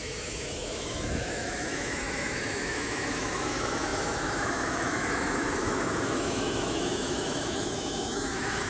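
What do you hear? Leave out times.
Compressed air hissing steadily out of a loose air hose between two Via Rail passenger cars, over a steady low hum.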